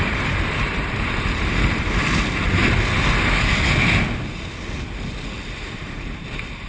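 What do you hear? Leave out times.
Wind buffeting the microphone and water rushing past a sailing yacht's hull under way.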